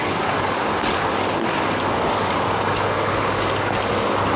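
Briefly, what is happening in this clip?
Steady outdoor background noise with a few sharp knocks and clacks from a BMX bike on concrete.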